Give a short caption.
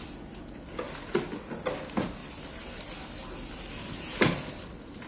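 Irregular clicks and knocks of hard plastic office-chair parts being handled and fitted, an armrest being set against the seat base.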